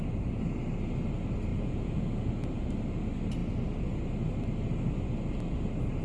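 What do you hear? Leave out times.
Steady low roar of a Boeing 777-300ER passenger cabin, engine and airflow noise at an even level, with a few faint clicks.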